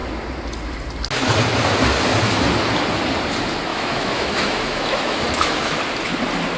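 Steady splashing of a swimmer doing front crawl through pool water, starting and growing fuller about a second in, after a short stretch of quieter pool-side noise.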